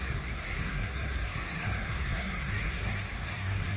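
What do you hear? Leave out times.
Steady wind rush over the action-camera microphone, with the low drone of a Honda RC51's V-twin engine cruising at an even speed.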